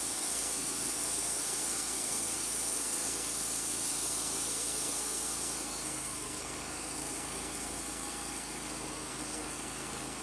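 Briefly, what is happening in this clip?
Wood-Mizer LT35 hydraulic band sawmill running, its band blade cutting through an incense cedar log with a steady noise.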